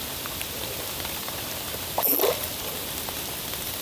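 Steady rain hissing on the river surface. About two seconds in comes one short, whining vocal sound, a man's brief strained exclamation while fighting a fish.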